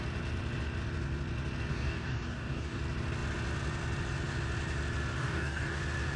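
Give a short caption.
Ski-Doo snowmobile engine starting.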